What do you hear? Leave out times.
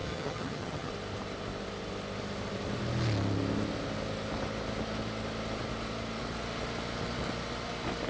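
BMW F800GS parallel-twin engine running under way, its pitch rising and falling as the throttle changes, over steady wind and road noise.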